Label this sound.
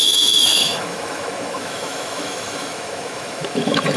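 scuba regulator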